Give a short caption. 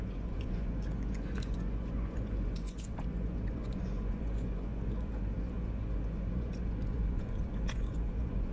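Close-miked eating sounds: sucking, chewing and lip smacks as meat is drawn out of braised snail shells, with many small wet clicks, over a steady low hum.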